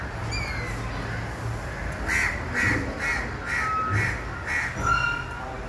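A bird calling in a quick series of short, harsh calls, about two or three a second, starting about two seconds in.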